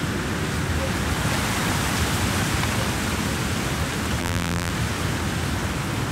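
Outdoor breeze: a steady, even rushing that swells a little about one and a half seconds in and slowly eases off, with very light city noise underneath.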